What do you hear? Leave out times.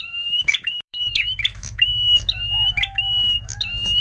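Caged prenjak merah (ashy tailorbird) calling.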